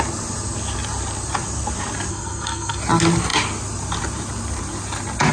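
A cardboard pregnancy-test box being handled and opened, giving scattered soft crinkles and clicks, a pair a little past halfway and the sharpest one near the end, over a steady low hum.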